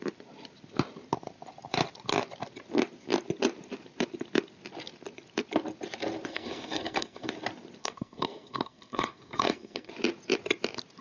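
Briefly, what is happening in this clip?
Close-miked biting and chewing of hard, crunchy pieces: irregular sharp crunches and crackles, one after another.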